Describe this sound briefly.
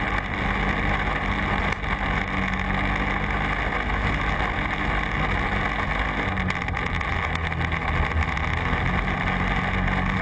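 Quad bike (ATV) engine running under way on a dirt track, its note changing in steps a couple of times.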